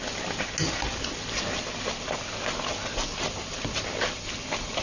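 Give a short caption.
Ground beef browning in hot olive oil in a pot, heard in short takes broken by brief silences.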